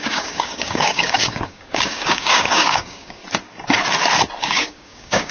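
Trading-card box and pack wrappers rustling and crinkling as they are handled, in a string of short bursts with a few sharp clicks, stopping near the end.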